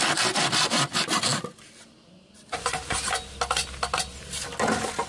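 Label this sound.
hand saw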